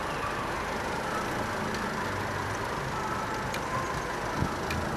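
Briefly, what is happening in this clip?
Steady road noise of a slow-moving vehicle, engine hum and tyres on asphalt.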